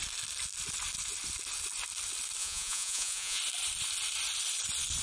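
Meat sizzling and crackling in plenty of hot oil in a pan, with a steady hiss of small spatters that swells briefly about three and a half seconds in.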